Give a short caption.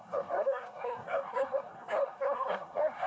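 A pack of hunting dogs yelping and barking, many short high calls overlapping in quick succession.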